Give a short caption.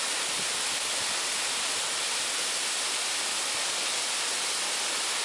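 Steady rushing of the Huk waterfall, about 15 metres high, falling into its rock pool.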